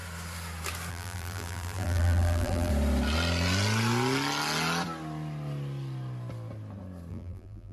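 Jeep Wrangler TJ driving past on a dirt track: the engine revs up as it approaches, is loudest as it goes by about two and a half to four and a half seconds in, then drops in pitch and fades as it drives away.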